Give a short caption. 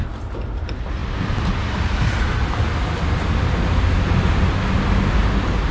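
Steady low rumble of wind on the microphone mixed with street noise.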